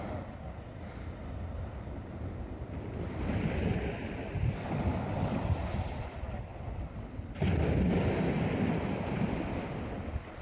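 Small waves washing onto rocks along the shore, with wind rumbling on the microphone. A louder surge starts abruptly about two-thirds of the way through, then fades.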